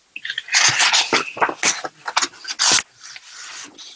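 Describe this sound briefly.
Pages of a picture book being handled and turned.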